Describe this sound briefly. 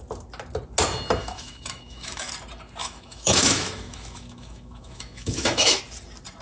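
Snap-ring pliers and a steel retaining ring clicking and clinking against the sun gear and sun shell as the ring is worked onto its groove, made fiddly by pliers slightly undersized for the ring. Several sharp metal clicks at uneven intervals, a few with a brief ring.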